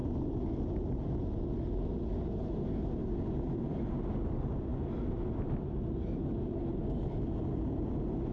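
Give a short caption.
Wind rushing over the microphone of a bicycle-mounted camera while riding at about 20 mph: a loud, steady low rumble.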